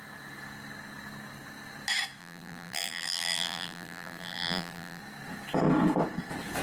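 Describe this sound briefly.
Kitchenware clinking and knocking as pancake batter is poured from a bowl into a nonstick frying pan.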